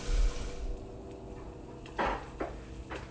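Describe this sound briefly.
Kitchen sounds.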